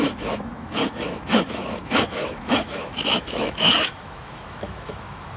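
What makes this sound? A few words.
hand saw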